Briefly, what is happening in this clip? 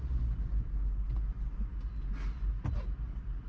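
Land Rover V8 engine running at low speed on a rock-crawling trail, a steady low rumble. A few sharp knocks sound through it.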